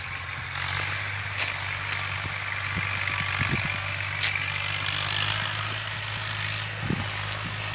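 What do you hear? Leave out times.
Steady low motor hum, like an engine running at a distance, under a broad hiss. Scattered light crackles sound through it, fitting bare feet on dry leaves.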